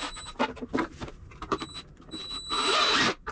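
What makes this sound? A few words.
screw gun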